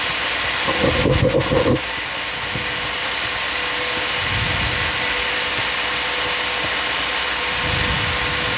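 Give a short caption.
Steady hiss and electrical hum with a faint steady tone, the room sound of an ROV control room's audio feed.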